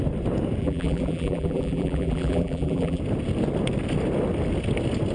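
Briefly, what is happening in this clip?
Wind buffeting the microphone of a camera on a mountain bike descending a dirt trail at speed, a steady loud rumble over the tyres rolling on dirt, with a few faint clicks and rattles from the bike.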